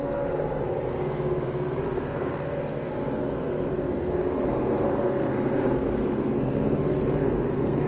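Distant diesel freight locomotives approaching, their engines making a steady low drone that grows slightly louder over the second half. A thin, steady high-pitched whine runs underneath.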